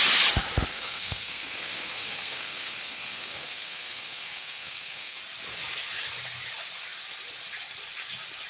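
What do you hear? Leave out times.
Shredded cabbage and potato going into hot oil in an iron kadai.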